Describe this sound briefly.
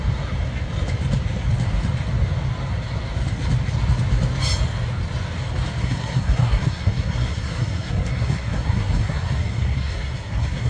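Log-laden freight wagons rolling past on the rails: a steady, loud low rumble of wheels on track.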